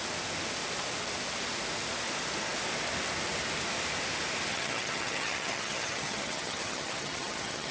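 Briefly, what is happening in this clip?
Heavy rain pouring down in a steady, dense hiss.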